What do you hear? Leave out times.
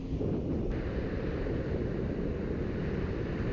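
Speed boat's engine running steadily at speed, with water rushing past the hull and wind buffeting the microphone.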